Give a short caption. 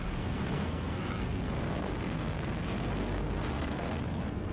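F-16 fighter jet engine roar: loud, continuous jet noise of passing aircraft with a deep rumble underneath.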